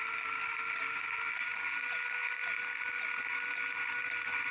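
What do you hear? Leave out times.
Small electric motor of a model truck's radio-controlled windscreen wiper mechanism whirring as it drives the wiper arm, with a few sharp clicks.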